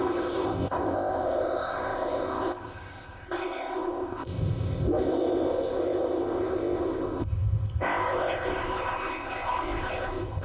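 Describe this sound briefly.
Diesel locomotive air horns sounding: about six different steady chord-horn blasts cut one after another, each changing abruptly to the next, over the low rumble of the passing trains.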